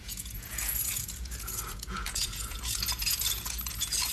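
Metal chains and shackles clinking and rattling in a string of short, irregular jingles.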